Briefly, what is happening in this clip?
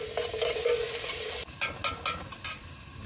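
A metal spoon scraping and clinking against a steel cooking pot as food is stirred over a wood fire, in two spells of clatter with a steady sizzling hiss between them.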